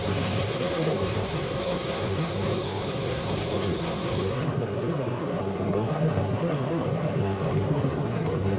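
Hot water being poured into a simmering pot of lentils, a steady hissing pour that stops suddenly about four and a half seconds in, topping up the water the lentils will absorb. A steady low hum runs underneath.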